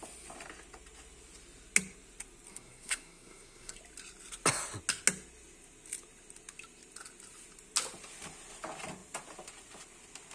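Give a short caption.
Raw eggs being cracked one by one into a stainless-steel bowl.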